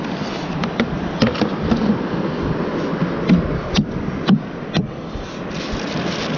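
Plastic bucket lid being pressed down onto a bucket: a few sharp snaps and knocks, the loudest four about half a second apart in the middle, over a steady background hiss.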